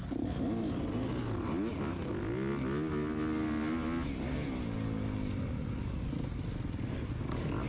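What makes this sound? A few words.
dirt bike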